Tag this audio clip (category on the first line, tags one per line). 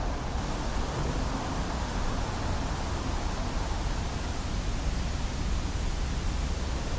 Soundscapes > Nature
Dendrophone
field-recording
data-to-sound
artistic-intervention
natural-soundscape